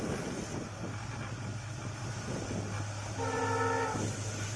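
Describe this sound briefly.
Passenger express train running at speed, heard from an open coach door: a steady low rumble with the irregular clatter of wheels on the track and wind.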